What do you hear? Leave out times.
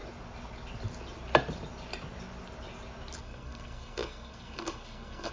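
Eating by hand close to the microphone.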